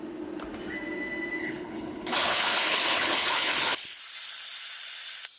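Hynade CUT60DN plasma cutter on a CNC table, its arc and compressed air hissing loudly as it cuts a bracket from metal plate, starting about two seconds in. About four seconds in the hiss drops to a quieter, thinner hiss. A short steady tone sounds about a second in, before the cut.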